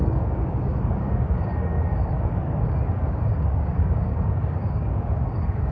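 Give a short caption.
Steady outdoor ambient noise, a low rumble and hiss of wind and distant traffic.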